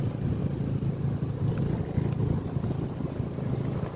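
Motor scooter engine running steadily at riding speed, a low even hum, with wind rumbling on the microphone.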